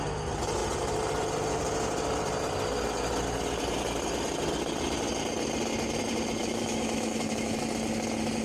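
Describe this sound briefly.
Four-cylinder two-stroke Grand Prix racing motorcycle engine being warmed up: it is held at steady revs for most of the time.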